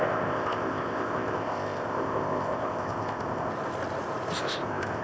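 Steady running of a lifeboat's engine, heard on deck with wind and sea noise.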